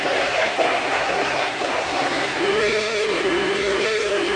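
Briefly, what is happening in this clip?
O-scale three-rail model steam locomotive's sound system.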